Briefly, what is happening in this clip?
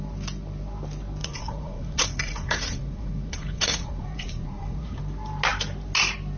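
Close-up eating sounds of noodles being slurped and chewed.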